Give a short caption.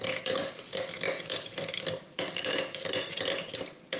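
A metal spoon stirring a thick soy sauce, mustard and garlic sauce in a glass bowl, clinking and scraping against the glass in quick repeated strokes.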